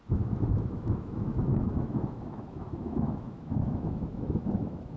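Gusty wind buffeting the microphone, a low rumble that surges and falls irregularly, over small waves breaking at a lakeshore. It comes in suddenly just after the start.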